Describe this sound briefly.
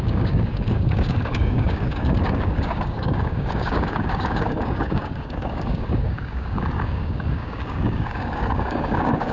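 Wind rushing over the microphone of a moving electric mountain bike, with the tyres rumbling and the bike rattling over a rough, stony track in frequent small knocks.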